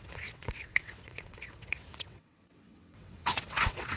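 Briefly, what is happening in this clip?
A stiff yellow clay stick being snapped and crumbled between the fingers, with dense, crisp crunching crackles in two bouts and a short pause between them.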